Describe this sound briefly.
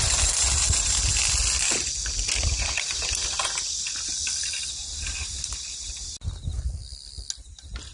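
Outdoor waterside ambience.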